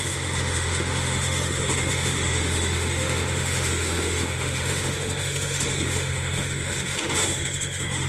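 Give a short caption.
Caterpillar E70B excavator's diesel engine running steadily as the machine digs mud, with a few sharp knocks.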